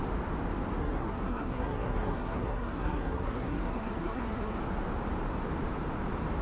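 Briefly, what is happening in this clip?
Steady roar of road traffic and wind noise on a bicycle-mounted camera, riding into a road tunnel.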